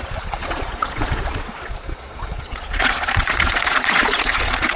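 Shallow seawater sloshing and splashing, quiet at first and then suddenly louder from about three seconds in, full of small crackling clicks.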